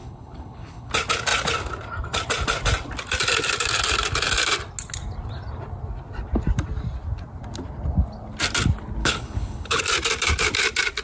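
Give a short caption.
Clatter stick shaken in repeated bursts of rapid, dry rattling.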